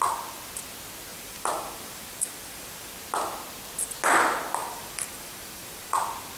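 Table tennis ball struck upward off the bat's rubber, a series of sharp single hits about a second apart with a few smaller taps between, the loudest about four seconds in. The hits mix flat contacts, whose woody 'clonk' marks little spin on the ball, with brushed contacts, whose sharper 'chick' marks plenty of spin.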